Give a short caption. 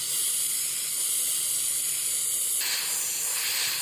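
Handheld sandblasting gun blasting the cast engine side cover of a Minsk 125 motorcycle.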